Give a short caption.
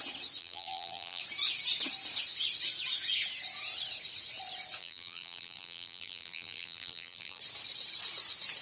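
Steady, high-pitched insect chorus with a fast pulse, with bird calls scattered through it.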